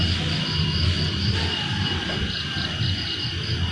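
Insects, crickets by their sound, chirping in a steady, regular pulsing rhythm with a thin continuous high tone beneath, over a low rumble.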